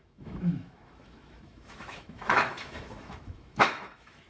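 Camping gear being handled: a rustle of bag fabric about two and a half seconds in, then a single sharp knock just before four seconds as gear is set down.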